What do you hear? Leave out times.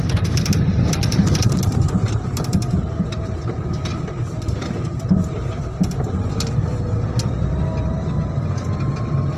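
The open back of a jeep-type vehicle under way: a steady low engine and road rumble, a faint whine that rises and falls, and frequent rattles and clicks from the body and metal frame.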